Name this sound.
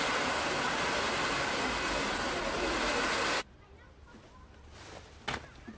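noise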